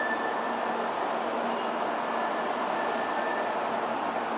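Shinkansen bullet train rolling along the platform: a steady hiss and rumble from its wheels and running gear, with a faint high whine above it.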